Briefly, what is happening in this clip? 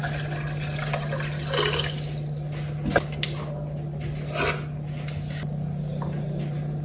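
Liquid pouring and sloshing in a container, with scattered clinks and taps of kitchen utensils, over a steady low hum.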